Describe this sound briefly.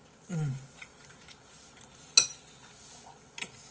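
A man eating with his mouth full.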